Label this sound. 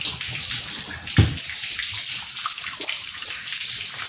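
running water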